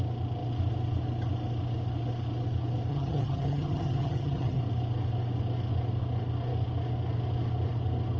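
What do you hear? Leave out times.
Kenmore 80 Series direct-drive top-loading washing machine in spin, its motor humming steadily as the basket of towels spins out the wash water. The machine went into spin when it was meant to drain in neutral.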